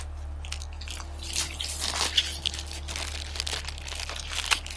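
A plastic snack-bar wrapper crinkling and tearing as it is opened by hand, in a string of irregular crackles.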